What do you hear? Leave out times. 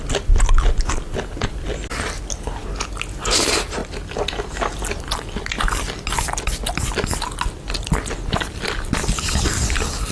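Close-miked chewing and mouth sounds of someone eating rice mixed with egg, with many short clicks, some likely from wooden chopsticks against the ceramic rice bowl.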